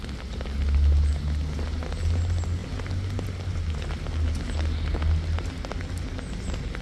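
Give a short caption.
Steady rain falling on wet cobblestones.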